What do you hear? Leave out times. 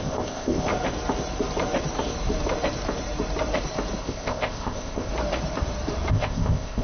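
Vertical twin-cylinder reversing steam engine running on compressed air: a steady, quick clatter of exhaust beats and valve gear.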